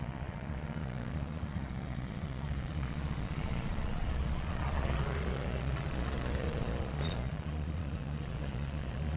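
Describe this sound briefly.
Cars and motorcycles driving past on a mountain road, each one swelling and fading, about five passes in all, over a steady low engine hum.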